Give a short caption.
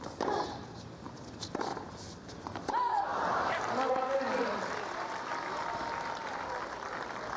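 Tennis rally.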